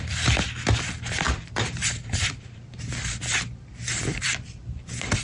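Magic: The Gathering trading cards being flicked off a hand-held stack one at a time: a string of soft, irregular card flicks and rubs, two or three a second.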